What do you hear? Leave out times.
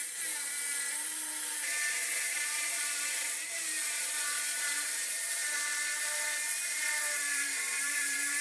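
Handheld electric stone-cutting saw cutting through a granite slab, its whine wavering as the load on the blade changes.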